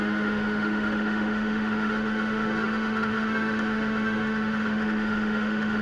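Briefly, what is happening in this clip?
Rieju Marathon Pro supermoto's single-cylinder engine running at a steady cruising speed.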